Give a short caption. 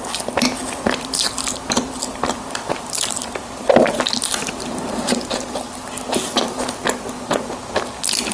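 Close-miked eating of chocolate-coated snack cakes: soft bites and chewing with many small, sharp, irregular crackles and clicks.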